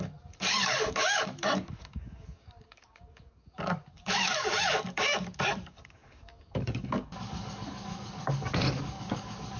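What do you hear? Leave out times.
Corded electric drill run in short bursts that spin up and stop, in two groups.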